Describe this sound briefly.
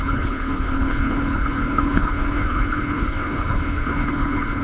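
BMW R1150GS Adventure's boxer twin engine running steadily at a constant pace on a loose gravel track, under low rumble and wind noise.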